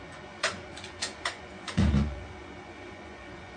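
A few sharp clicks of small hard objects being handled, then a louder thump about one and a half seconds in: a small handheld device being set down on a cardboard box.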